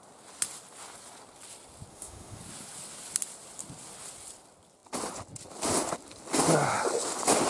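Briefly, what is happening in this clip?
Birch twigs being broken off: a few faint, sharp snaps.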